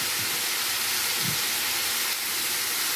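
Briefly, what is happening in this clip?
Sliced mushrooms sizzling steadily as they fry in oil in a frying pan, stirred with a wooden spoon.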